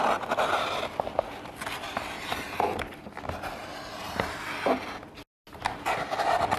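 Self-adhesive vinyl film rustling and crinkling as it is handled, with scattered light taps and clicks. The sound cuts out for a moment about five and a half seconds in.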